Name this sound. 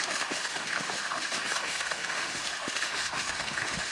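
water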